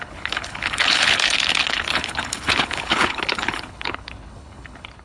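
Footsteps crunching over loose beach pebbles, with stones clicking and clattering against each other; the sound fades away near the end.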